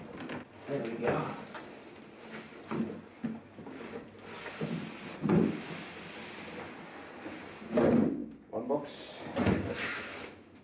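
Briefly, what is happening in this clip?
Cardboard box and polystyrene packing being handled while unpacking a floorstanding speaker: the long box slides, scrapes and is set upright. There are several loud knocks spread through.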